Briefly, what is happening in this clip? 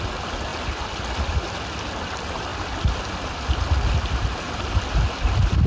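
Shallow creek water running and trickling over gravel, a steady rush.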